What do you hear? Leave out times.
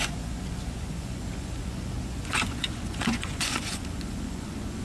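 Light clicks, knocks and crinkles of plastic drink bottles and a plastic bag being handled, in several short clusters, over a steady low hum.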